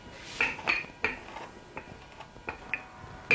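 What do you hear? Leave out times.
Wooden rolling pin rolling out pie dough on a floured pastry cloth.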